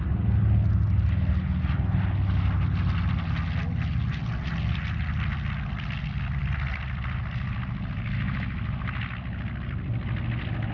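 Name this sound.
propeller aircraft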